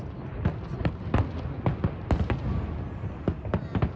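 Aerial fireworks shells bursting: an irregular string of sharp bangs, about three or four a second, over a steady low rumble, with the loudest bang near the end.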